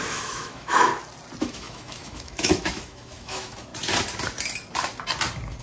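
Styrofoam shipping box being opened: the foam lid is pulled off and handled, giving a string of short scrapes and light knocks of foam against foam.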